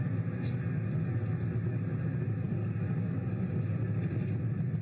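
Steady low rumble of a car in motion, heard from inside the cabin.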